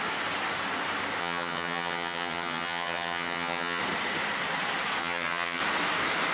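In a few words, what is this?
model train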